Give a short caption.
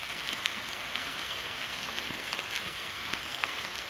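Steady rain falling in the woods, with many small drops ticking among the leaves.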